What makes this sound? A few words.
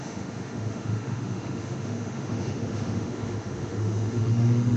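mechanical hum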